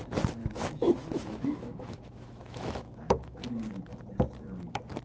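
Congo African grey parrot's beak and claws clicking and scraping on the perch and phone right at the microphone: an irregular run of sharp clicks and rustles.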